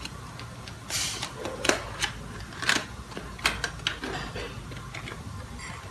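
Cardboard and plastic toy packaging being handled and slid open: a scatter of sharp clicks and crackles with a short rustle, the loudest clicks about two and three seconds in.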